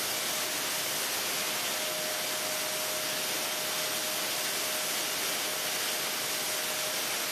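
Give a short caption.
Steady, loud, hiss-like machine noise of a factory floor around a box-palletizing robot line.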